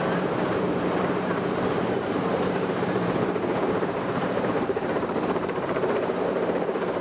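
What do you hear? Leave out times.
Heavy-lift helicopter flying overhead with a load slung on a long line, its rotors and engine making a steady, unbroken noise with a low hum.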